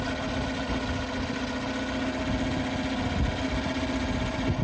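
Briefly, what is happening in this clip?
2006 Honda 8 hp four-stroke outboard idling steadily with its lower unit in a barrel of water, run to flush out salt debris.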